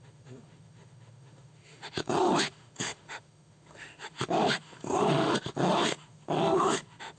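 Indian Spitz dog barking repeatedly, a run of loud barks in quick groups starting about two seconds in.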